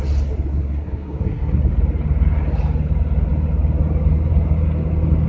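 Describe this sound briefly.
Cabin noise of a GAZelle van on the move: a steady engine and road rumble with a low drone.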